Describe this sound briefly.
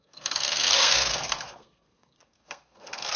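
Carriage of a Brother 260 double-bed knitting machine, with its ribber attached, pushed across the needle beds.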